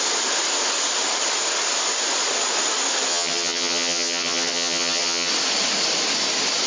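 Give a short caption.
A waterfall pouring down a rock face into a plunge pool, its water rushing steadily.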